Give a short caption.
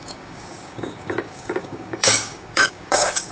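Scattered clinks and knocks of kitchenware: a metal measuring spoon and stainless steel mixing bowls, and glass storage containers handled on the counter, with quiet gaps between.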